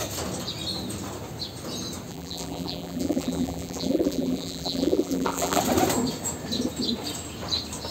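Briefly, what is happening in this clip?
Domestic pigeons cooing in a series of low repeated calls.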